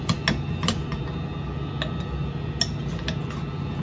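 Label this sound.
dishes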